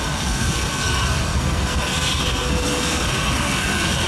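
Heavy diesel truck engine running at a steady low rumble, with faint short high tones coming and going over it.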